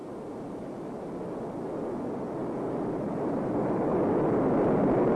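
Rocket sled's rocket motors firing as it speeds down the test track: a rushing noise that grows steadily louder and peaks near the end.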